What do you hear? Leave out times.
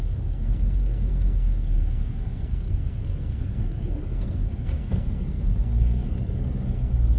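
Car interior noise while driving: a steady low rumble of the engine and tyres on a slushy, snow-covered road, heard from inside the cabin.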